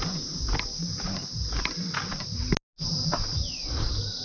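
Steady, high-pitched chorus of evening insects, with soft footsteps on a paved path. The sound drops out completely for a moment about three seconds in, at an edit.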